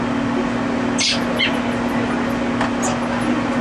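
Two brief high squeaks from a baby big brown bat as it is syringe-fed, about a second in and half a second apart, over a steady low hum.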